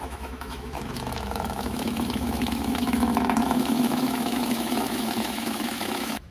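Tap water pouring from a metal spout into a plastic bucket, splashing more loudly as the flow strengthens, then stopping abruptly about six seconds in.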